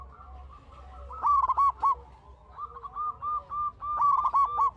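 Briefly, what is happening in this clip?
Zebra dove (perkutut), a local Indonesian bird, singing loudly.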